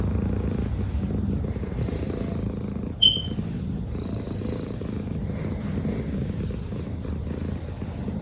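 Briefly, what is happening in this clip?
Domestic cat purring steadily, a low continuous rumble.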